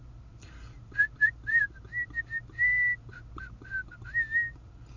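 A person whistling a short tune of about a dozen quick notes, some sliding up or down, over a faint steady hum.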